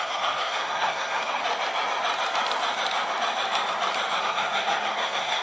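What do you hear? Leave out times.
H0 scale model train running along the layout's track, heard from a camera riding on it.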